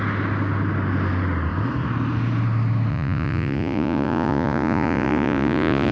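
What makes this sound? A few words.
car engine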